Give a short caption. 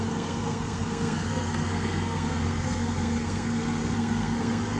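Kobelco SK200 excavator's diesel engine running steadily under working load as its arm moves over a truck bed, with a few faint clicks.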